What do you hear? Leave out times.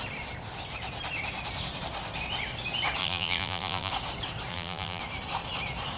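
Small birds chirping in short clusters over a steady background hiss, with faint scratchy rubbing of a fingertip working wet oil paint on canvas.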